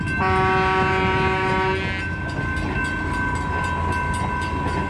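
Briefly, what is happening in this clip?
Train horn sounding over the rumble of the moving train.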